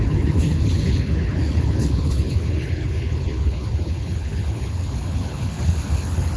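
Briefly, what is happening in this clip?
Freight train cars rolling past close by: a steady heavy rumble of steel wheels on the rails, with a few brief high wheel squeals.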